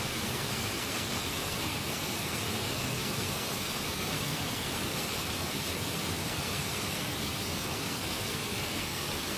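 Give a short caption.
Steady rain falling onto a flooded court, an even hiss with no breaks or separate drops standing out.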